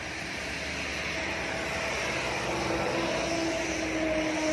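A road vehicle approaching on a wet road. Its tyre hiss and engine noise grow steadily louder for about four seconds, with a faint hum rising out of it in the second half, then ease off near the end.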